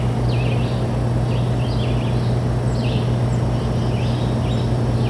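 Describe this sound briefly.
LG Inverter V ductless mini-split outdoor unit running, its inverter compressor and condenser fan giving a steady low hum, with birds calling and chirping in the background.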